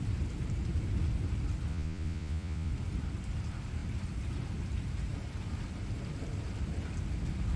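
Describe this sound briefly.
Rain in a thunderstorm with a continuous low rumble of thunder, no sharp cracks.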